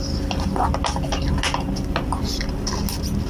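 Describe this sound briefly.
Foil sachet of a sheet face mask being torn open and handled by hand: irregular crinkling and small crackling tears, with scattered sharp clicks throughout.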